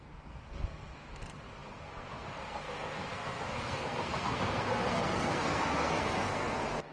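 Locomotive-hauled inspection train passing close by, the running noise of wheels on rail growing steadily louder as it approaches and loudest about four and a half to six and a half seconds in. It cuts off suddenly near the end, leaving a quieter steady hiss.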